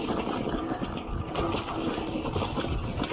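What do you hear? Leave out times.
Bicycle rolling over a rough, rutted dirt road: a continuous low rumble with scattered rattles and knocks.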